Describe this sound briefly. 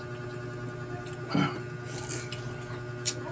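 Eating sounds: scattered wet clicks and smacks of lips, chewing and shellfish shells as shrimp and mussels are eaten by hand.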